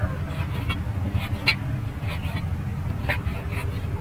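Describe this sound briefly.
Large kitchen knife chopping raw pork on a thick wooden chopping board: single sharp chops at irregular intervals, about half a dozen.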